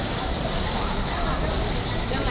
Taitung Station, Taiwan - In the station lobby
In the station lobby
Taitung City, Taitung County, Taiwan, 6 October 2014